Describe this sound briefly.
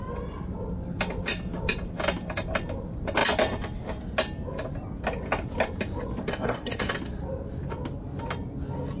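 Socket ratchet wrench clicking in short irregular runs as it tightens the axle nut holding a compressor's plastic wheel, with the occasional louder clack of the tool against the wheel or tank.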